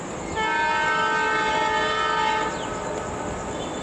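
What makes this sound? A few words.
train horn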